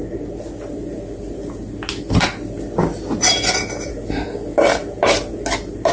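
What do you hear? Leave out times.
Kitchenware clinking and knocking.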